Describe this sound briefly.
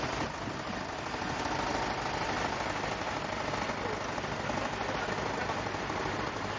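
Waves washing up a sandy beach with wind on the microphone.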